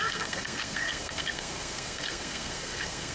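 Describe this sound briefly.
Shallow seawater lapping faintly at the surface, with scattered small clicks and crackles.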